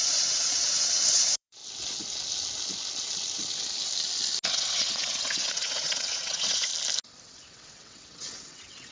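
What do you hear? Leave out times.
Fish frying in hot oil in a metal wok, a loud, steady sizzle broken by two abrupt cuts.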